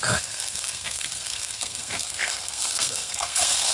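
Frog meat and beaten egg frying in a steel pan over a wood fire: a steady sizzle with scattered clicks and knocks, and a ladle starting to stir the pan near the end.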